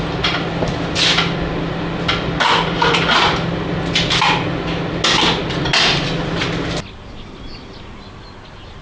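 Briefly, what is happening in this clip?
Workshop clatter.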